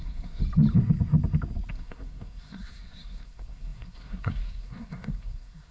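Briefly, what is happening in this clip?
Water slapping against a plastic fishing kayak's hull, with small knocks and clicks from rod and gear handled on board.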